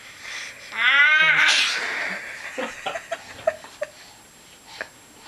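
A baby's high-pitched squeal, rising in pitch about a second in and trailing off into breathy sounds. A few faint clicks and knocks follow.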